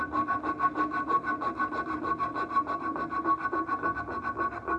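A strip of abrasive cloth pulled rapidly back and forth around a wooden knife handle, shoeshine-style: a fast, even rasping rub at several strokes a second, with a steady tone running through the strokes.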